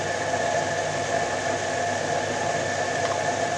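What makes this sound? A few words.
washing machine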